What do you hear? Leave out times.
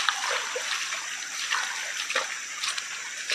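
Shallow river running over stones.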